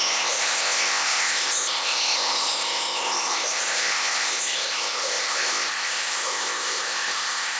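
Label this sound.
table saw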